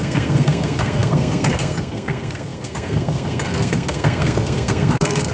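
Millstones of a stone grist mill turning and grinding wheat, with a steady low rumble and a rapid, continuous rattle from the damsel knocking the wooden shoe that feeds grain into the stones.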